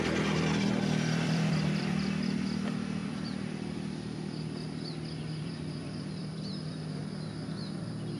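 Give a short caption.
A motor vehicle passes by.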